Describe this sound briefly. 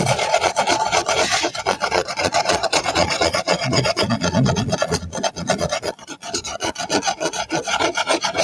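A flat-tipped metal scraper scraping thick crusted rust off a very rusty antique knife blade in quick repeated strokes, a gritty rasping as the rust flakes away.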